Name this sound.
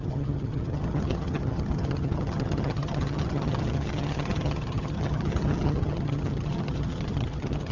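wind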